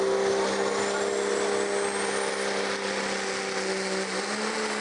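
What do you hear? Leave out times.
A diesel pulling truck's engine is held at high revs.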